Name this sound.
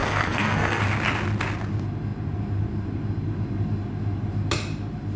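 applause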